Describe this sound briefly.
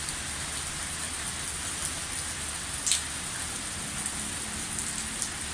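Small hail falling with rain: a steady hiss of pattering, with scattered sharp ticks of hailstones striking the ground.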